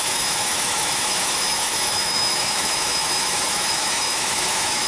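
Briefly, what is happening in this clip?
Pratt & Whitney PT6A-112 turboprop engine running up just after start, heard close up from inside the nacelle.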